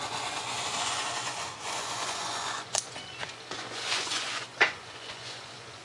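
Hobby knife drawing through paper plans and foam board along a plastic ruler, a scratchy scraping for about three seconds. It is followed by a few sharp clicks and shorter scrapes as the ruler is moved and set down, the loudest a tap about four and a half seconds in.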